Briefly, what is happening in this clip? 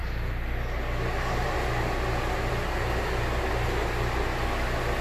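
Broan ceiling exhaust fan running with a steady hum and airflow noise.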